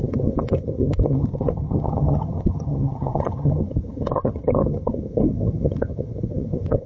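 Underwater sound from a camera submerged in a boat's bait well full of baitfish: a brief bright splash as it goes in, then a muffled rumble of churning water, broken by many irregular knocks and clicks.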